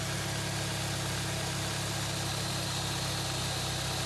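Engine idling steadily while a turbocharger's compressor wheel spins behind its open inlet.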